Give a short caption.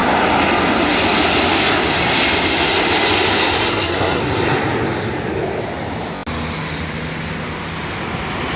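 Twin-engine Airbus A330 jet airliner on landing approach passing overhead.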